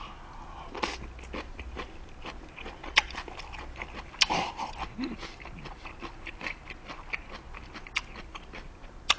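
A person chewing kimchi close to a microphone: irregular crunches and wet mouth clicks.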